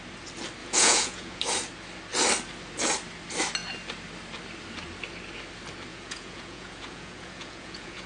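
Thick Jiro-style ramen noodles being slurped from a bowl: five loud slurps in quick succession over the first four seconds or so, then a quieter stretch with a few faint clicks of chopsticks in the bowl.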